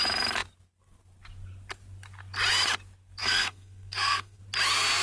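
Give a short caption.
Cordless drill driving screws into a wooden board.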